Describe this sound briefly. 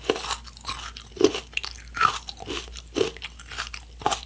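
Close-up crunching and chewing of firm white coconut flesh.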